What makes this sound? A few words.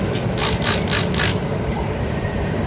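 kissing sound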